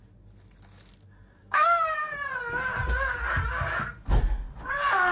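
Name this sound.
wail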